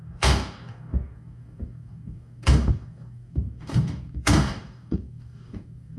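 Small rubber balls thrown at a toy basketball hoop, striking it and the door behind it with three loud knocks about two seconds apart, with softer knocks between as the balls drop and bounce on the carpeted floor.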